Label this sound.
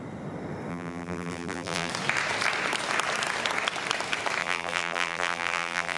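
applause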